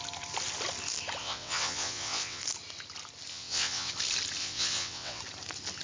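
Water splashing and trickling as a fishing net is hauled out of the shallows of a pond, with several sharper splashes among the dripping.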